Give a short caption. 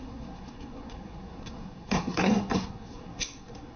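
Scissors snipping the ends of a small ribbon bow.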